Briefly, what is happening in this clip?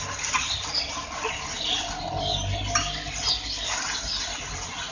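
Plastic bags rustling and crinkling quietly as a blue bag and a clear bag of powdered hand-feeding formula are unwrapped by hand, with a few small clicks.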